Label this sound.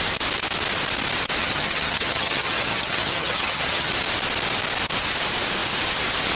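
static noise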